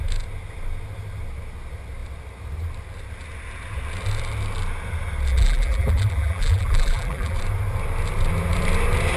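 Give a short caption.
A car pulling away and accelerating.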